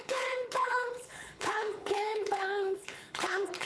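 A class of young children singing a short chorus together in unison while clapping their hands in rhythm as body percussion.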